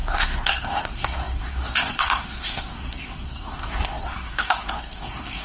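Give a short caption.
Hands working a toy train out of its cardboard packaging, untwisting the wire twist-ties that hold it and shifting the card tray: irregular crinkling, rustling and small clicks.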